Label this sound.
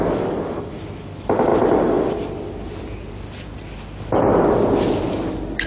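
bang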